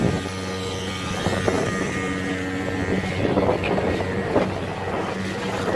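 Small outboard motor on an inflatable boat running, throttled back about half a second in and then running at low speed, with wind and water noise.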